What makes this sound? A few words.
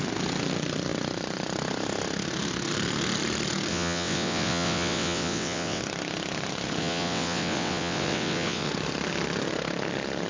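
lawn mower engine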